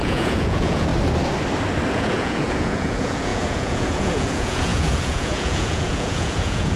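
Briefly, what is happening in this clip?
Sea surf washing against rocky cliffs, with wind buffeting the microphone in a steady low rumble.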